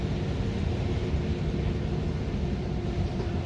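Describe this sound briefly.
Cabin of a 2011 Gillig Advantage transit bus travelling at highway speed.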